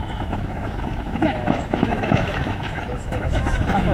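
Football match on a dirt pitch: players' footfalls and the ball being kicked, with a few sharp knocks a little past the middle, over distant players' shouts.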